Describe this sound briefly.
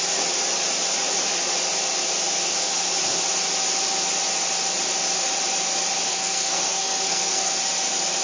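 Vertical machining center running: a steady whirring hiss with a constant mid-pitched whine.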